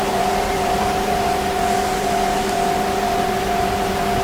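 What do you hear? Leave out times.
Railway trackside ambience: a steady hum of several held tones over a light wash of distant traffic and rail noise while a commuter train approaches far down the line.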